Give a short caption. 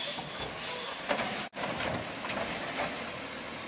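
Automated side-loader garbage truck working at the curb: its diesel engine runs under load while the hydraulic arm lifts and dumps trash carts, with a few short air-brake hisses.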